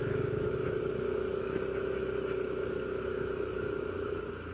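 Yamaha All New NMAX 155 scooter's single-cylinder engine running steadily while riding, with a steady hum over the engine note, easing off a little near the end.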